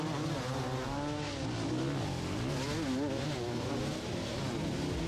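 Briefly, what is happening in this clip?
Several enduro motorcycle engines running together, their pitch rising and falling as they are revved.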